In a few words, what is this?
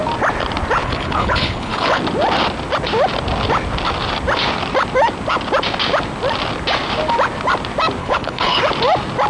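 partridge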